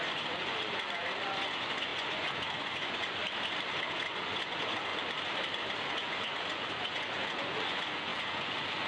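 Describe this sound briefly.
Heavy rain pouring on a corrugated sheet roof and streaming off its eaves: a loud, steady, unbroken hiss.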